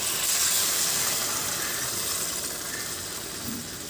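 Water poured into a hot wok of fried rohu fish pieces and masala, hissing and sizzling as it hits the oil, loudest in the first second or so and then settling to a steady sizzle.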